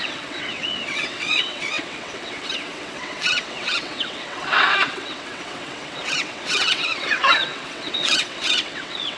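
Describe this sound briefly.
Birds calling.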